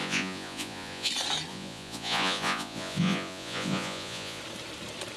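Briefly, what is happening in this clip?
Mutton sizzling in oil in a large metal kadai while a metal spatula stirs it, scraping and clinking against the pan.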